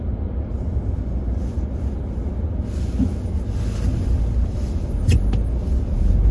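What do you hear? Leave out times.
Low, steady rumble of a car heard from inside the cabin while it waits in traffic.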